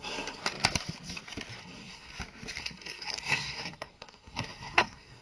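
Hands handling a cardboard box and its packaging: rustling and scraping broken by scattered clicks and taps, the sharpest a knock about five seconds in.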